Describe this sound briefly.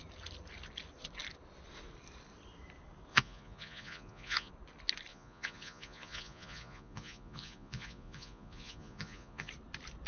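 Bare hands smoothing and working wet mud plaster over a mud fireplace, a run of small gritty scrapes, crackles and clicks.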